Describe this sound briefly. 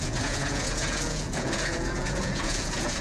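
Mitsubishi Mirage rally car's MIVEC four-cylinder engine at full stage speed, heard inside the cabin, its pitch climbing and dropping again and again through acceleration and gear changes. A constant hiss and rattle of tyres and stones on loose gravel underneath.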